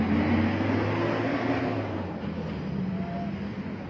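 A Mitsubishi pickup truck's engine as it drives past close by, loudest in the first two seconds and then fading, over steady street traffic noise.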